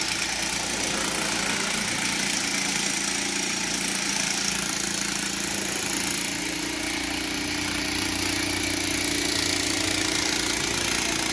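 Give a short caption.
Electric demolition hammer running steadily, hammering an earth rod down into the ground.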